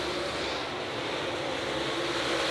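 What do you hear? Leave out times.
A pack of dirt late model race cars running at racing speed, their V8 engines blending into one loud, continuous engine sound that wavers and swells in pitch as cars go by.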